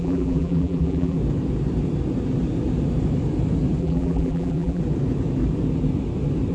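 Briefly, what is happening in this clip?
Jet airliner in flight heard from inside the cabin: a steady low rumble of engines and rushing air.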